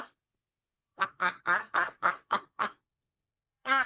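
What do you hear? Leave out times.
Duck quacking.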